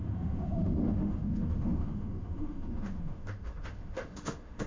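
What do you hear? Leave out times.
Tram running along the track.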